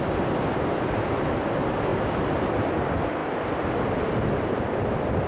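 Ocean surf breaking on a sandy beach: a steady, unbroken wash of waves.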